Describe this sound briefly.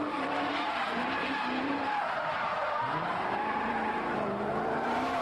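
A car drifting, its tyres squealing in long wavering wails over the running engine.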